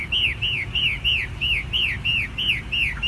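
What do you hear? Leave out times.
Small birds chirping and singing in repeated short notes.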